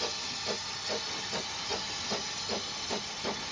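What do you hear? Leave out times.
Narrow-gauge steam locomotive starting a train: a loud hiss of escaping steam.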